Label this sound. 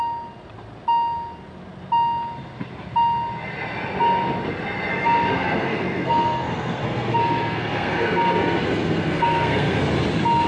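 level crossing bell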